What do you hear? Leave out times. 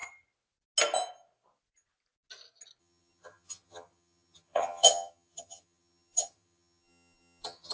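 Irregular metallic clinks and taps of a metal belt pulley, its nut and washer being taken off and handled by hand at a tool and cutter grinder's spindle, while swapping the spindle and motor pulleys for more spindle speed.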